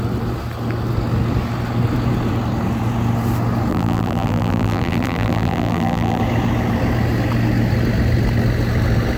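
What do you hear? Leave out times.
Cars passing on a wet, slushy road, their tyres hissing on the wet pavement as each swells and fades.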